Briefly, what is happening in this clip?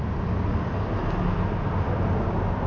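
Steady low outdoor rumble, loud and even throughout.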